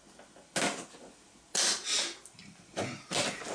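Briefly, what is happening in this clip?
Large cardboard toy box being handled, tipped over and slid on a wooden table: a series of separate knocks and scrapes with faint rustling between.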